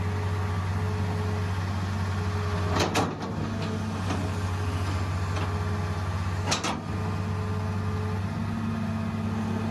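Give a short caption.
Hitachi EX270LC crawler excavator's diesel engine running steadily, with steadier higher tones rising and dropping out above it as the machine is worked. There are three short sharp knocks.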